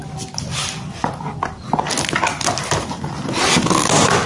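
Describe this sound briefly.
Scissors cutting the packing tape on a small cardboard box, with clicks, taps and rustling as hands handle the box.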